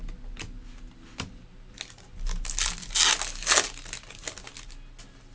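Trading-card pack wrapper being torn open and crinkled by hand, loudest about two and a half to four seconds in, after a few light clicks of baseball cards being flicked through a stack.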